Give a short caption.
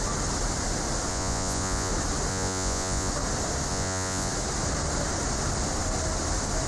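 Steady background hiss of enclosure ambience, with a few faint, indistinct sounds.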